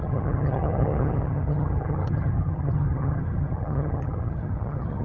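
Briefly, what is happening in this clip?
Rescue helicopter's rotors and turbine engines heard from the ground as it flies over, a steady low thrum that fades gradually as the helicopter moves away.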